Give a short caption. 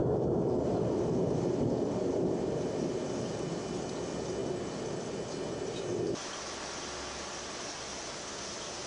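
Steady hiss of heavy rain.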